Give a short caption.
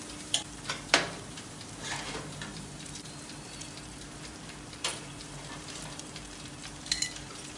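Metal tongs and a baking tray clinking and clattering against the wire rack of a countertop electric oven, over the oven's steady low hum.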